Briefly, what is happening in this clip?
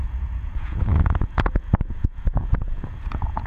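Low wind rumble on the camera microphone, with scattered sharp clicks and knocks at irregular intervals from fishing gear and the aluminium boat as a hooked sturgeon is played on rod and reel.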